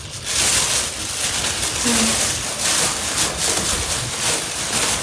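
Plastic bags rustling and crinkling as hands pack portions of food, with a brief faint voice about two seconds in.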